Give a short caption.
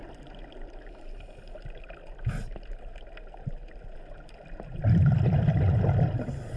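Scuba diver breathing through a regulator underwater.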